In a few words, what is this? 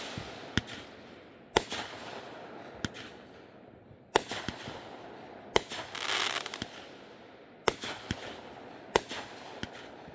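fireworks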